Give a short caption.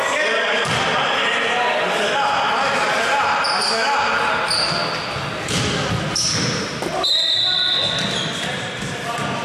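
A basketball bouncing on a wooden gym floor, with sharp repeated thuds that echo in a large hall, over men's voices calling on court.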